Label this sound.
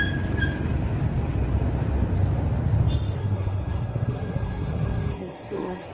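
rumble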